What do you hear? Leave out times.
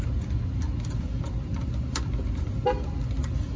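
Fingers working an old plastic wiring-harness clip for a rear wheel speed sensor, giving a few sharp clicks.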